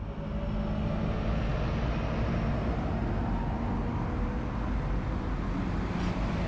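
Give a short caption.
Buses running close by.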